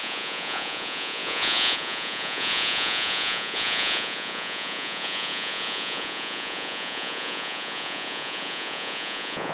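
Ball-factory machinery giving three short, loud hissing blasts in quick succession, each under a second long, over a steady background hiss.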